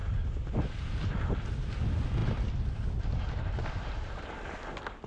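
Wind buffeting the microphone while skiing, with repeated swishes of skis turning on snow.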